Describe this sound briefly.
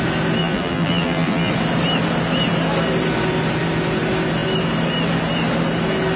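Heavy diesel engine of a railway crane running steadily under load as it lifts a derailed locomotive, with a steady low hum.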